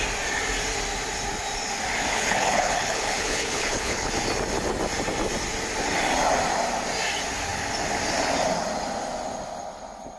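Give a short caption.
Intermodal freight train rattling through the station at speed: a loud, continuous rush of wheels and wagons with a steady high tone over it and scattered clicks from the rail joints.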